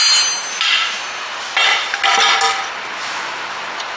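Steel tools clanking and ringing as the ball joint splitter is handled: a loud ringing clank at the start, a small click about a second in, then two more ringing clanks around two seconds in.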